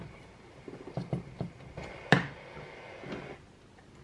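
Light clicks and knocks from hands handling a small aluminium-chassis vacuum-tube transmitter on a bench, with one sharper knock about two seconds in.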